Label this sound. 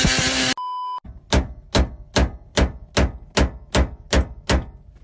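hammer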